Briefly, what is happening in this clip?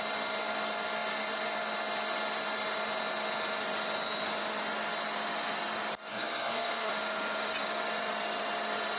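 30-ton CNC busbar punching and bending machine running, with the steady hum and whine of its motor and hydraulic pump.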